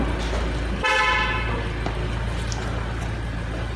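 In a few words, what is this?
car horn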